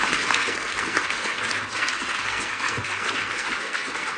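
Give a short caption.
Audience applauding, many people clapping at once.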